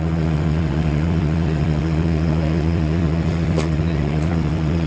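Steady low hum of a sound system's power equipment while power amplifiers are switched on one by one, with a single sharp click of a power switch about four seconds in.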